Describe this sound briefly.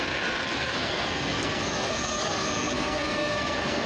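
Mumbai suburban EMU local train pulling out of a platform: wheels running on the rails under a whine from the electric traction motors that rises slowly in pitch as the train gathers speed.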